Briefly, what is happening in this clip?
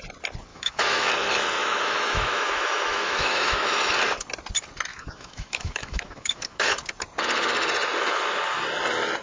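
Benchtop milling machine's spindle running as a drill bores the tap hole for a 1/4-20 screw into a block in the vise.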